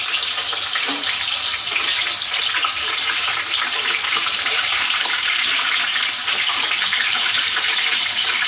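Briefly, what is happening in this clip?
Cornflour-coated soya chunks deep-frying in hot oil in a kadhai, the oil sizzling and crackling densely.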